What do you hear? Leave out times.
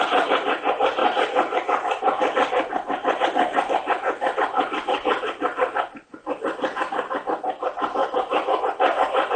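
Handheld spirit box radio sweeping through stations, giving a rapid, choppy stream of radio static and clipped sound fragments.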